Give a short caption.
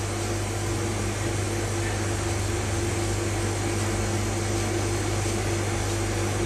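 A steady low machine hum, with a couple of faint clicks.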